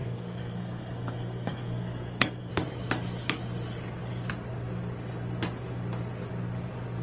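Metal spatulas scraping and tapping on a stainless steel ice-cream cold plate as pink ice cream is spread and scored. A run of sharp clicks comes about one and a half to three and a half seconds in, with a couple more later, over a steady low hum.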